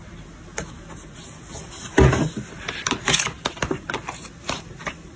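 Hands handling sticker sheets and paper: a sharp tap a little after two seconds in, then a quick run of small clicks and rustles for about two seconds.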